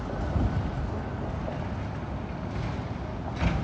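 Downtown street ambience: a steady low rumble of traffic and wind on the microphone, with a brief louder burst near the end.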